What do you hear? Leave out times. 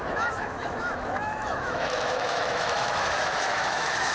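Fighter jet passing overhead.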